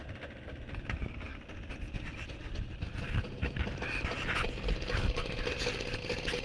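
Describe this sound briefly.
200cc inline-twin gas engine of a large model airplane running steadily.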